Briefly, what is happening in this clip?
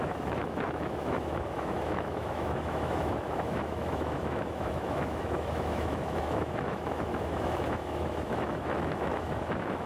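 Wind buffeting the microphone of a moving vehicle, over a steady low engine drone, with no letup.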